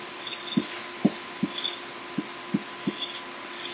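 Felt-tip marker tapping and pressing on paper while writing an equation: about seven soft, irregular knocks, faint, over a light steady hum.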